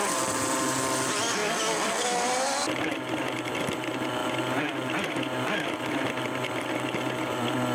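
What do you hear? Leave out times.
Nitro glow-fuel engine of a Kyosho Mad Force RC monster truck running as the truck drives, its high buzzing pitch rising and falling with the throttle.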